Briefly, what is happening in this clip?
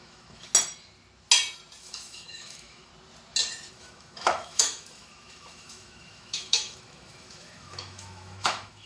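Irregular sharp clinks and knocks: a metal spoon against a stainless steel frying pan and a wooden rolling pin knocking on the counter as chapati dough is rolled and cooked.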